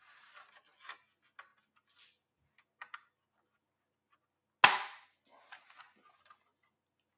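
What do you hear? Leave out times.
Plastic retaining clips of a Lenovo Ideapad 3 laptop's bottom cover popping loose as the cover is pried off. There are a few sharp snaps.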